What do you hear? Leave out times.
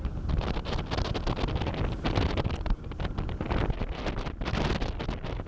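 Heavy wind buffeting the microphone aboard a small motorboat under way, over the rush of water and the boat's running engine.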